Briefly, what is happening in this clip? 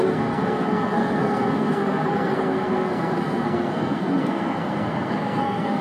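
IGR 7000-series (ex-JR 701-series) electric train heard from inside the car as it slows into a station. The motor whine falls steadily in pitch over the running and wheel noise.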